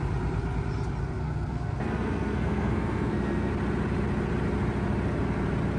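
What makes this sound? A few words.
diesel engine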